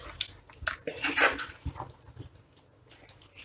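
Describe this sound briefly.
Wooden spoon stirring chicken pieces in thick coconut masala in a pot: wet stirring in irregular strokes.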